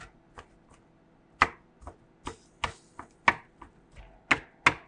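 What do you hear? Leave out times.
A knife chopping food on a cutting board.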